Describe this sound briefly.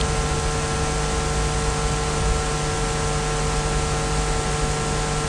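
Steady electrical hum and hiss on the recording.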